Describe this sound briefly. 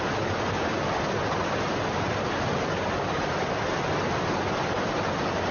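A waterfall pouring down: a steady, loud rush of water noise.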